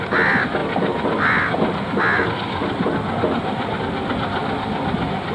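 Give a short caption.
Crows cawing repeatedly, in runs of two to six short calls, over the low steady rumble of an approaching ALCO WDG-3A diesel freight locomotive.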